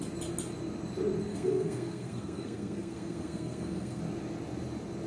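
Hand-held gas torch burning steadily under a traditional hand-cranked popcorn machine, a constant low rushing sound, with a few light clicks of loose corn kernels near the start.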